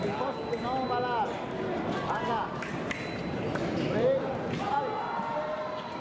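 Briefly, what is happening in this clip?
Many voices talking in a large, echoing hall, mixed with sharp taps and stamps from foil fencers' footwork and blade contact on the piste. A faint steady high tone runs through most of it.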